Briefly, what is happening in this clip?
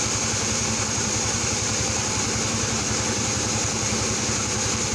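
Band sawmill running with a steady, unchanging drone, its blade cutting albasia (sengon) timber.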